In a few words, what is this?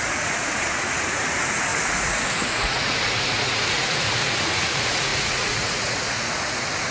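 river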